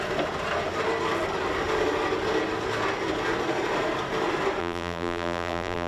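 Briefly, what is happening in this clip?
Vintage steam traction engine running as it drives slowly over gravel: a steady mechanical sound of the engine and its running gear, with steam escaping near the front wheels.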